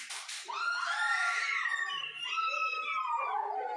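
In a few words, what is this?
dog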